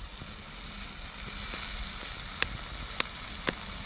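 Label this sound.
frying pan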